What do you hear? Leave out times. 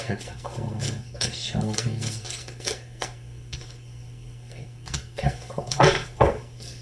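A deck of Lenormand cards being shuffled by hand in several bouts of quick clicking.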